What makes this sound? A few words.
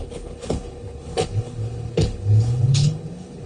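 file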